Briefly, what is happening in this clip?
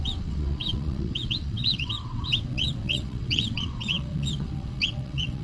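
Kingfisher nestlings' begging calls.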